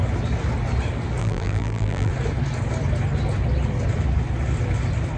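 Steady low outdoor background rumble with no distinct events.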